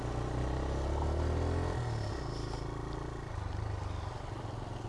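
TVS Raider 125 motorcycle's single-cylinder engine accelerating, its pitch rising for about a second and a half, then dropping suddenly near one and a half seconds in and running on steadily.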